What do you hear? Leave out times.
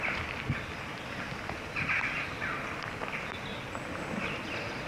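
Small birds chirping on and off over a light, steady hiss of rain, with a few sharp single ticks of dripping water.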